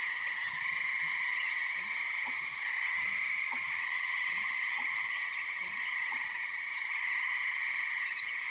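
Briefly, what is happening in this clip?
A loud, unbroken chorus of tree frogs trilling, with songbirds chirping high above it now and then.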